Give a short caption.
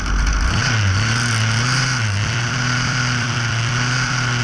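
Small engine of a radio-controlled vehicle, heard up close from the vehicle itself.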